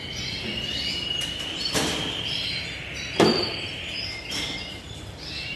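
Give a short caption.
Yorkshire canaries chirping and trilling.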